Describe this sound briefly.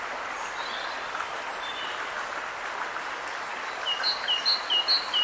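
Steady background noise with scattered faint bird chirps.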